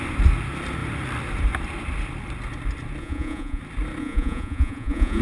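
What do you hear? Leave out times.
Motocross bike engine heard from a camera mounted on the bike, revving up in loud surges and dropping back as it is ridden round a dirt track, with wind rumbling on the microphone and a few sharp knocks from the bumps.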